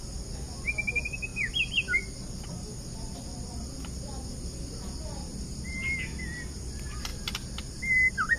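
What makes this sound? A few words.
songbird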